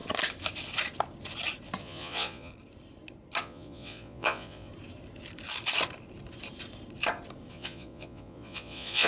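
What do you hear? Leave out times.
A Hot Wheels blister card being torn and peeled open by hand: irregular bursts of tearing cardboard and crinkling plastic, with sharp clicks and rustles.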